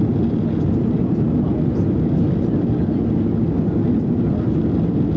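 Steady low roar of an Airbus A330-300 in flight: jet engines and airflow as heard inside the passenger cabin at a window seat.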